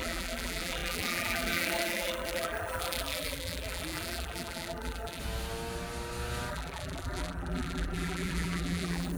Daye Rd., Beitou Dist. - Sitting on the roadside
Sitting on the roadside, Hot weather, Cicadas sound, Traffic Sound
Beitou District, Taipei City, Taiwan, 9 July